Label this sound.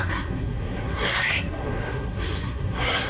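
woman breathing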